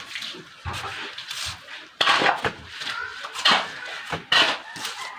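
A trowel scraping and scooping wet mortar on a mortar board and spreading it on, in a series of short scrapes and wet slaps about one every half second to a second.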